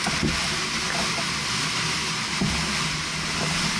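Steady hiss of wind and choppy lake water around a kayak, with two dull knocks, one about half a second in and another a little past halfway.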